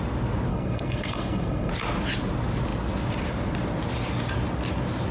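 Tarot cards being handled: a few short slides and light taps as a card is laid down on the deck and the next one is drawn off.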